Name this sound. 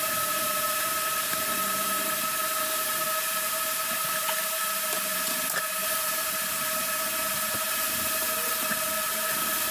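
hum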